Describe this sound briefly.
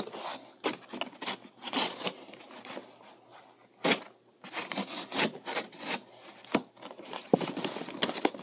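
A taped cardboard box being picked, scraped and torn at by hand: irregular scratching, tearing and crinkling.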